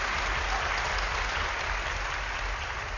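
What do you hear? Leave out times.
Audience applause.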